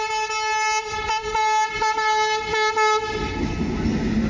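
Indian Railways diesel locomotive sounding its horn in one long steady note, with sharp clicks from its wheels over the rail joints. The horn stops about three seconds in, and the engine and wheels rumble on as the locomotive passes close by.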